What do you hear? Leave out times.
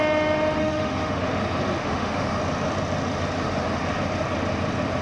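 Class 60 diesel locomotive engines running steadily.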